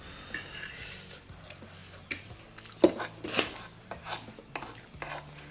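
Forks clinking and scraping on ceramic plates as several people eat spicy instant ramen, with noodles being slurped.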